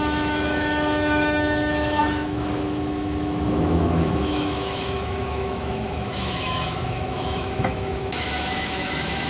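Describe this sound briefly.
Woodworking machinery running with a steady whine of several tones.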